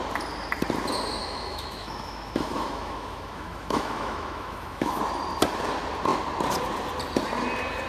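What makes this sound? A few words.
tennis ball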